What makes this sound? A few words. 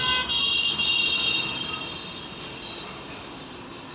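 vehicle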